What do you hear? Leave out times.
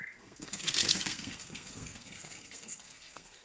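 Small dogs at play.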